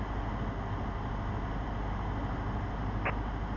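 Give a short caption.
Cessna 150 heard from inside the cabin in flight: its four-cylinder Continental O-200 engine and propeller drone steadily under the rush of airflow.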